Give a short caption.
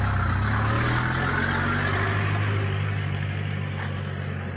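Toyota Land Cruiser four-wheel-drive engine pulling through mud and over logs in low gear, with a thin high whine over the engine note.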